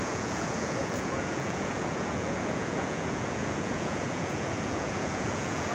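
Floodwater rushing past, a steady, even noise of fast-flowing water that holds at the same level throughout.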